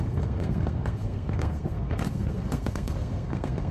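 Aerial fireworks going off: many sharp bangs and crackles in quick, irregular succession over a continuous low rumble.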